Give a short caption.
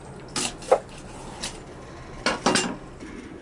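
A large knife chopping raw chicken on a wooden board: about ten irregular sharp knocks.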